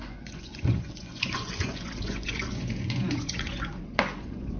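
Water running from a tap as a cucumber is washed under it, starting about half a second in, with a couple of sharp knocks.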